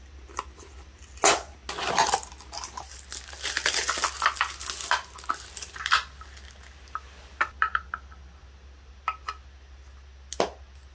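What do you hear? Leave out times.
Unboxing handling sounds: thin plastic protective film and packaging rustling and crinkling, a small cardboard box being opened, with scattered sharp clicks of plastic parts being handled.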